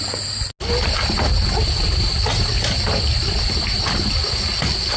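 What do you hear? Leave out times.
Steady insect chorus, a continuous high-pitched drone, with a few faint clicks.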